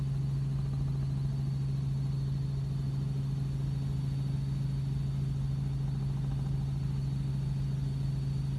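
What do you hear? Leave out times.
Robinson R44 helicopter heard from inside the cabin in flight: the steady, unchanging drone of its six-cylinder Lycoming piston engine and rotor, with a faint high whine above it.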